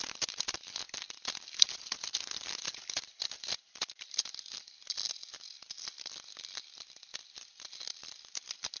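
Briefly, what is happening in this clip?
Many small clicks, taps and scrapes of screws being backed out and the plastic case of a Toshiba laptop being handled and pried apart.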